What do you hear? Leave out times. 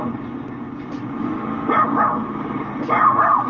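Dog barking in quick double yaps.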